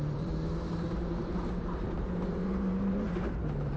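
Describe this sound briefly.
Turbocharged 1.6-litre four-cylinder engine of a 1990 Mazda Miata, heard from inside the cabin, revving up and down over and over as the throttle is worked hard through an autocross course.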